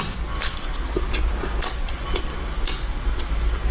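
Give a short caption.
A person biting and chewing a whole-wheat bread roll topped with sliced almonds. Sharp little clicks come at irregular moments through the chewing, over a steady low hum.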